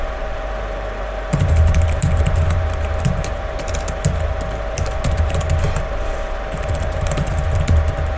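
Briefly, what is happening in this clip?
Typing on a computer keyboard: uneven bursts of key clicks with soft thumps, over a steady background hum.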